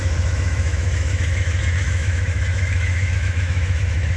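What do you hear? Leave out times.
Amtrak GE P42DC diesel locomotives' engines running with a steady low rumble as the train pulls slowly away.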